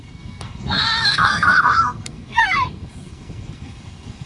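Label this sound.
child shouting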